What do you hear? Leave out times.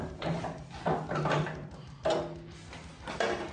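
Tailgate chain of a 1952 Chevrolet 3100 pickup clinking and rattling as it is pulled out and unhooked: a string of sharp metallic clinks.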